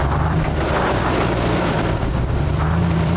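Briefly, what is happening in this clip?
Jeep Grand Cherokee WJ engine working under load as it crawls over a steep dirt hump off-road.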